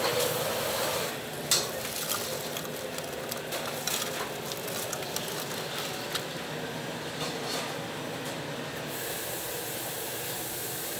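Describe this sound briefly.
Hot oil sizzling and crackling in a deep fryer around battered pieces, with wire mesh strainers dipping through the oil.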